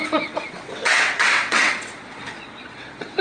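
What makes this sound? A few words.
laughter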